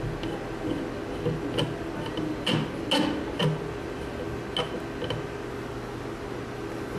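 Microscope objective lens being threaded by hand into the revolving nosepiece: a scatter of small, sharp clicks and ticks of metal parts, the loudest pair about two and a half seconds in.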